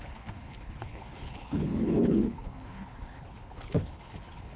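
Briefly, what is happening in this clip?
Blue plastic kayak knocking and scraping as the paddler shifts in the seat and pushes off from the rocky shore.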